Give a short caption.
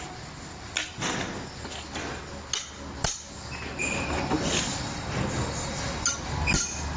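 Hammer blows on a wooden shipping crate frame as it is knocked apart.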